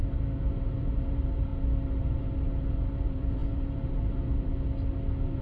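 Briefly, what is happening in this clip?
Steady drone of a car ferry's engines and machinery heard on board, a low rumble with a constant hum that does not change.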